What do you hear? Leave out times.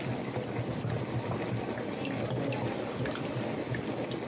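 A wooden spatula stirring thick ogi (pap) in a metal saucepan: irregular wet squelches, with a few light clicks where the spatula touches the pot.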